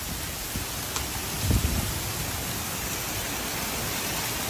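Heavy rain pouring down in a steady, dense hiss, with a brief low rumble a little under two seconds in.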